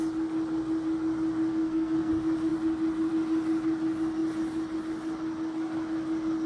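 Steady low mechanical hum with a fast, even flutter several times a second, over a faint hiss. Around the middle a cloth wipes a whiteboard, faint under the hum.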